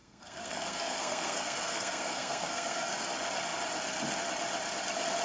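Electric Eel Wheel 5 electric spinning wheel running with its flyer spinning: a quiet, steady whir with a faint steady tone, starting about half a second in. This wheel is fully broken in, the running noise of a worn-in wheel.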